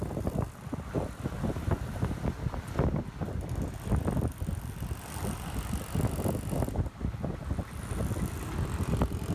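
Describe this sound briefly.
A motorbike riding through city streets, heard from on the bike: engine running under a heavy, fluttering rush of wind on the microphone, with passing traffic around it.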